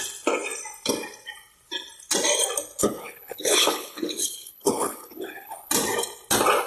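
A steel ladle scraping and clinking against the inside of an aluminium pressure cooker as food is stirred in it. It makes a quick irregular series of knocks and scrapes, about two a second, each ringing briefly.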